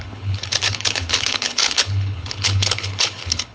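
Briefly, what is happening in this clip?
Stickerless plastic 3x3 puzzle cube being turned quickly by hand.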